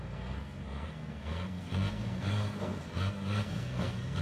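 Engine of a tube-frame 4x4 trial buggy revving in repeated short bursts, its pitch stepping up and down, as it claws over rocks under load.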